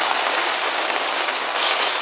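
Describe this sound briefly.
Dosa batter sizzling on a hot iron tawa.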